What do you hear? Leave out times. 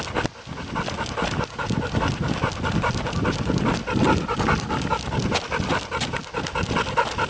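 Dog panting fast and hard, a rapid, rhythmic huffing that sounds like a steam engine chuffing.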